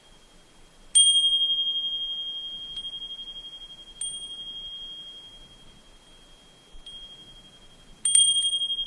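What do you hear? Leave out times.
Brass suzumushi furin (Japanese wind chime) ringing with one high, clear tone as its clapper strikes it at uneven intervals, each strike ringing on and slowly fading.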